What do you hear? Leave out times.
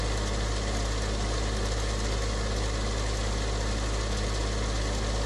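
Zero-turn riding mower's engine running steadily as it pushes a front spiked-roller attachment over loose dirt.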